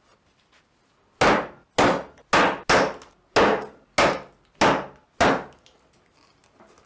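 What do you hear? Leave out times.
Meat cleaver chopping through sheep heads on a wooden cutting board.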